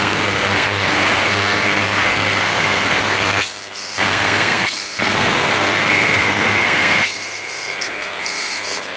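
40 kHz ultrasonic cleaning tank running with carburettor parts in its basket, giving a loud steady hiss from the cleaning bath with a low hum under it. The hiss drops out briefly twice around the middle and turns quieter and duller near the end.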